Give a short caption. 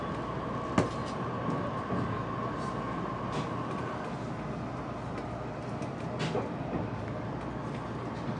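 Passenger train running, heard from inside the car.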